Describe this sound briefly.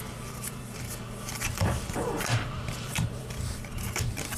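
Baseball cards being flipped one at a time off a hand-held stack: irregular light clicks and snaps of card edges.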